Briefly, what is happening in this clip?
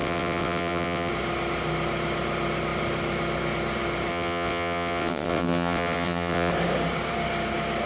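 John Deere compact utility tractor's diesel engine running steadily.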